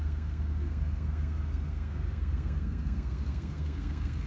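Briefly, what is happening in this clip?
A steady low engine rumble that runs on without change.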